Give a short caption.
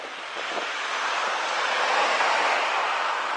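Steady rushing noise of riding a bicycle through city streets, picked up by a GoPro: tyres rolling and air moving past.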